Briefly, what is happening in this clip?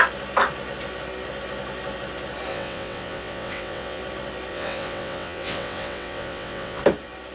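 Rasping strokes on wood.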